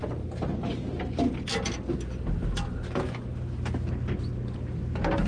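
A fishing boat's engine running with a steady low hum, with a few sharp knocks and clicks on top, the loudest about one and a half seconds in.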